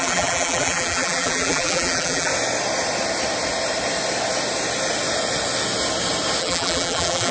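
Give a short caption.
Hair dryer switched on and blowing steadily at one setting, a constant rush of air with a faint motor whine, used to dry a cockatoo after a bath.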